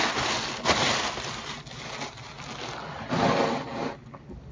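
Crinkling and rustling as a white fluffy decoration is handled right against the phone's microphone, loudest in the first second with a sharp click, then a second spell before it dies away about four seconds in.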